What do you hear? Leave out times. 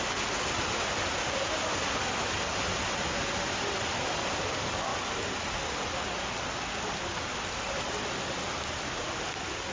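Floodwater rushing along a street after heavy rain, a steady, even rush of water.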